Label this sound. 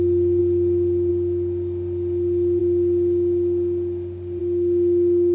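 singing bowl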